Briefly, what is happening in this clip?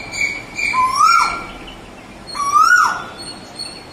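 Backyard birds calling.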